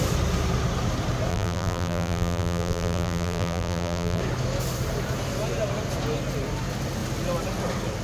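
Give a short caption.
A fire engine's engine running steadily, with people talking in the background.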